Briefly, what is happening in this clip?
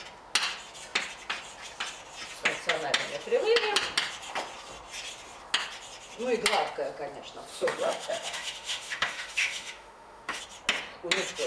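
Chalk writing on a blackboard: quick, irregular taps and scratches as the chalk strikes and drags across the board.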